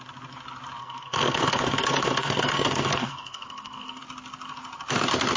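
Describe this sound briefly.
Sega SP-400 printer plotter (ALPS four-pen plotter mechanism) running its self-test, drawing rows of characters.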